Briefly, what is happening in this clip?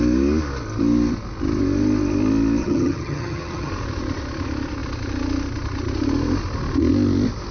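Beta 300 RR two-stroke enduro motorcycle engine revving up and down as the throttle is repeatedly opened and shut, with many short dips and surges.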